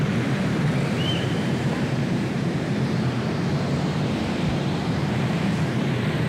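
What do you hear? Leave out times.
A pack of quarter midget race cars running laps, their small Briggs & Stratton Animal engines blending into one steady drone.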